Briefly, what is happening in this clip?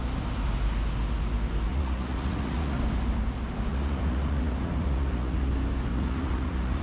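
City street traffic: a steady rumble and hiss of vehicles, with the hum of engines running close by.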